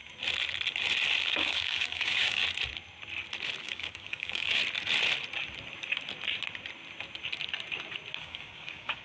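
Crinkling, crackling rustle in two louder spells, about a half to two and a half seconds in and again around four and a half to five and a half seconds in, with scattered sharp ticks in between and after.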